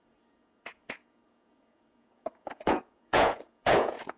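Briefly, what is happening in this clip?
Pepper mill grinding pepper: two light clicks.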